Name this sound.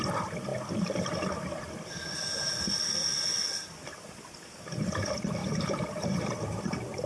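scuba regulator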